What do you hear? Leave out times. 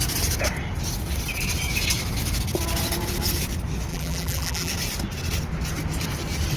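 Knife blade scraping and carving polystyrene foam.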